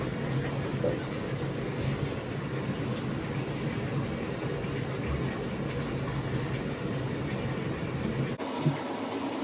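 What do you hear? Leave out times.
Water from a tap running steadily into a bathtub, with a few small knocks and splashes.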